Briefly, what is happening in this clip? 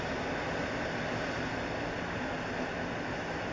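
Steady distant roar of a fracking operation: the well site's pumping equipment running continuously.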